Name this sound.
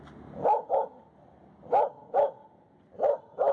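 dog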